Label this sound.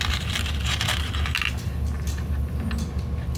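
metal pins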